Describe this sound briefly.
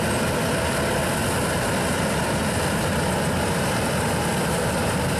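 Tractor-mounted combine harvester running steadily while harvesting wheat: a loud, even mechanical drone of the engine and threshing machinery.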